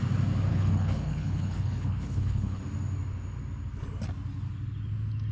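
A motor running steadily, heard as a low even rumble and hum with a faint high whine above it.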